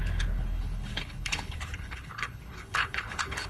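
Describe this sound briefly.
Scattered clicks and knocks of hard plastic being handled as the parts of a Dyson V10 wall dock are fitted together, with rumble of hands on the microphone.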